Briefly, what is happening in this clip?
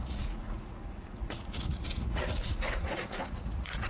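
Serrated knife cutting through a redfish's big scales and over its rib bones, making scratchy, crunching strokes.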